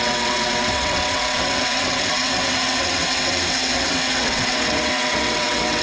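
Yamaha motorcycle engine running at road speed, recorded from a camera mounted low on the bike's fairing: a loud, steady engine note mixed with wind and tyre rush.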